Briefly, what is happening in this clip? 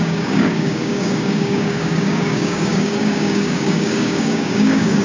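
A pack of small motocross bikes, among them a Honda CRF150R, revving together at the starting gate.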